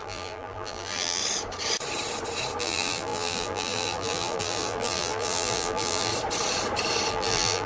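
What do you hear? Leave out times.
Hand-held turning tool cutting a spinning wooden vase blank on a homemade electric wood lathe: a steady rasping scrape, with the lathe motor's hum underneath.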